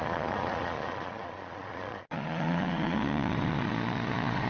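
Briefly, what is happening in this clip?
Heavy vehicle engine sounds, edited together in pieces.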